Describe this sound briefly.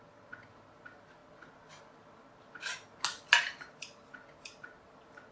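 Tin snips cutting thin tinplate: a few sharp snips and metal clicks.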